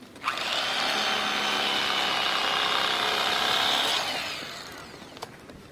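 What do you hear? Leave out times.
Electric fillet knife running while cutting fish fillets.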